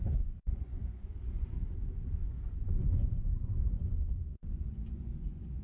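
Car driving, its engine and tyre rumble heard from inside the cabin. The sound drops out briefly twice, under a second in and after about four and a half seconds.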